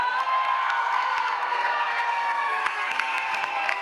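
A crowd breaking into loud cheering and screaming, many voices rising together into one long held shout.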